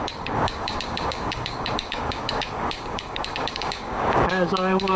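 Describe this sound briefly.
A pair of rhythm bones cut from buffalo ribs, held in one hand and clacked together by twisting the wrist.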